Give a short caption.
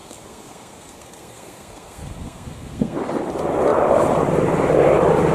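A three-engined AgustaWestland AW101 Merlin helicopter flying low overhead.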